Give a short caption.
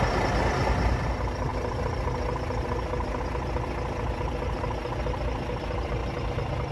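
Scania S450 truck's 13-litre six-cylinder diesel idling steadily.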